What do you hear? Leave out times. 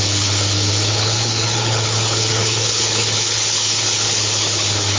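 Heavy diesel engine of a grapple material handler running steadily under hydraulic load, its pitch dropping and rising again a few times, over a constant loud noise of the conveyor and scrap-handling machinery.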